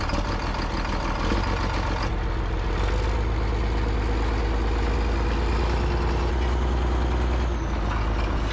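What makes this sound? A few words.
diesel engine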